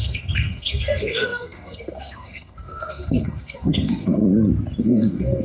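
Birds chirping and calling, with a lower wavering, cooing call near the end and a single sharp knock a little past the middle.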